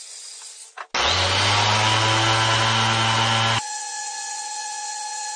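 Power tools on wood: a Makita compact router running for about a second, then, after a cut, a random orbit sander running loudly on the wood. About four seconds in it changes to a steadier whine of the tool running free, which starts to wind down just before the sound cuts off abruptly.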